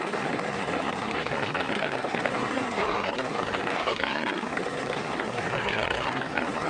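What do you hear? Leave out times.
Powered parachute engine and propeller running at a steady, even pitch in flight, with wind rushing over the microphone.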